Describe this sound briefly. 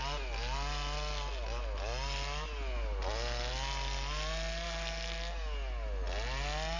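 A band sawmill's gas engine idles steadily.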